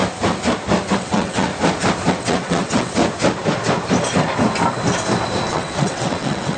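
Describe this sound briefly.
Steam locomotive C57 1 hauling its train past.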